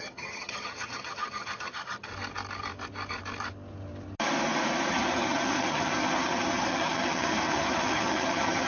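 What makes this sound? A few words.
bench grinder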